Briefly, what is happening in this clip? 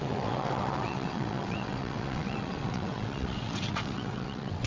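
Outdoor background: a steady low hum with faint scattered bird chirps.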